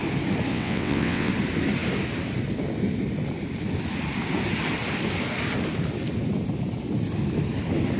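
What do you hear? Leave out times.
Heavy ocean surf breaking and washing in, a continuous rush that swells and eases with each wave, with wind buffeting the microphone.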